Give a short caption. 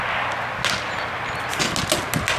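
Paintball markers firing in irregular sharp pops.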